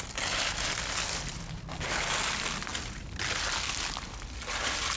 Soundscapes > Nature
Walking On Leaves - London
Walking on slightly wet autumn leaves - London.
footsteps, walking, outdoors, nature, ground, wet-leaves, floor